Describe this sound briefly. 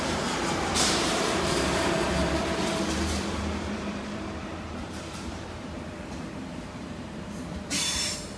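Eurostar TGV high-speed train pulling out slowly past the platform, its wheels squealing on the rails and clicking over the track.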